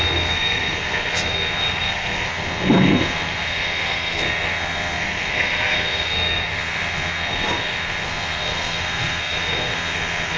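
Steady hiss and hum of a room with a few faint, indistinct voices in the background, with two thin steady tones running through it.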